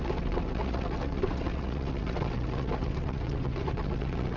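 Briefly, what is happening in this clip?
Heavy rain pattering steadily on a window, with a steady low hum underneath.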